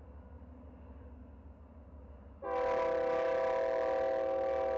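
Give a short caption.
BNSF diesel freight locomotive's multi-note air horn sounding five blasts.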